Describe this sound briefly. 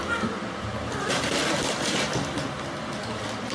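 Two cats play-fighting on a wooden floor.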